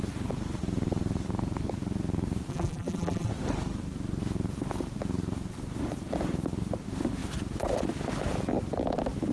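Young brown tabby cat purring close up, a steady low rumble, with faint scattered ticks and a single sharp knock about seven and a half seconds in.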